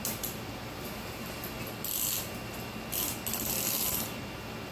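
Valve spring compressor and small steel tools clicking and scraping against the valve spring retainer and keepers on a cylinder head, in several short metallic bursts, the longest about three and a half to four seconds in.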